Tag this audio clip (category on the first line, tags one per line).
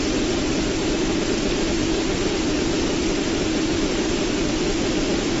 Soundscapes > Nature
data-to-sound
field-recording
phenological-recording
weather-data
Dendrophone
raspberry-pi
nature
alice-holt-forest
soundscape
natural-soundscape
sound-installation
artistic-intervention
modified-soundscape